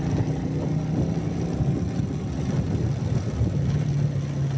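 Motorcycle engine running while riding, its note uneven for the first few seconds and then settling into a steady drone.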